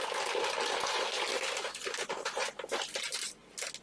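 Small clear plastic parts bag crinkling as it is handled and opened, with many small crackles. It is busiest in the first second or so, then thins out toward the end.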